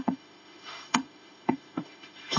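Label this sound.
computer mouse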